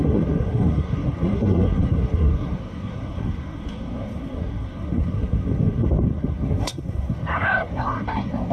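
Wind buffeting the microphone. Near the end comes a single sharp crack of a driver striking a golf ball off the tee, followed by a few brief high chirping calls.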